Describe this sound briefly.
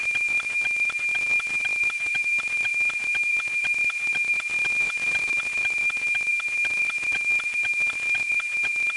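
NOAA-19 weather satellite APT signal received on an RTL-SDR and FM-demodulated to audio: a steady high tone with regular rhythmic ticking from the image line sync, mixed with hiss as the satellite rises low over the horizon.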